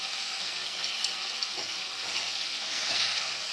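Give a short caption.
Thick spice gravy with pieces of fried snakehead fish sizzling and bubbling in a kadai, a steady hiss, with a spatula stirring now and then.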